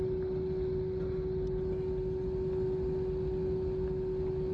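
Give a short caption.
Cabin noise of an Airbus A321 taxiing: a steady deep rumble from the engines and airframe.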